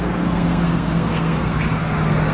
Witkiewicza, Szczecin, Poland
At the pedestrian crossing.
21 November 2010